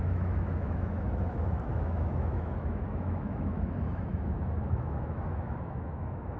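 Steady low outdoor rumble with a hiss above it.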